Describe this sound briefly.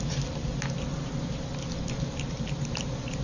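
A cat chewing wet food: scattered small, wet clicks and smacks at an uneven pace.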